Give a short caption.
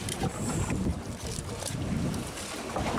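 Wind rumbling on the microphone over water sloshing against the side of a boat.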